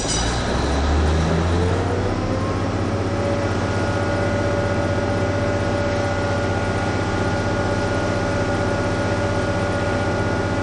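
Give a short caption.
Diesel engine and electric transmission of NS DE II 186, a two-car diesel-electric railcar.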